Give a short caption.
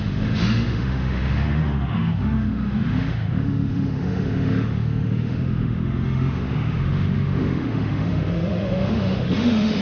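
Several motocross dirt bikes running on the track at once, their engines revving up and dropping off again and again as riders go through the turns and jumps.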